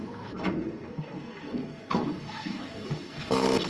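Cast net being hauled up out of the water by its rope, with rope and mesh rubbing on the gunwale and water running off. About three and a half seconds in, a short, loud buzz cuts in and stops.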